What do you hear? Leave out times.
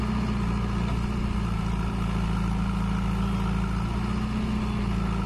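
A JCB 3DX backhoe loader's diesel engine runs steadily while the backhoe loads a tractor trolley.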